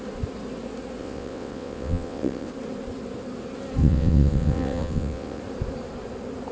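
Honeybees buzzing in a steady hum over an open hive, with a few low knocks and, about four seconds in, a short low rumble of handling as a frame is lifted out of the box.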